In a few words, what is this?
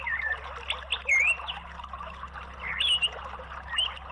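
thrush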